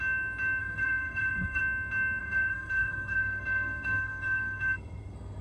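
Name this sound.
crossing bell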